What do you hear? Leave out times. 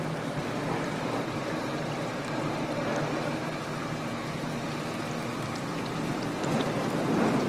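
Hot oil sizzling and bubbling steadily in a large deep fryer as handmade fish cakes fry.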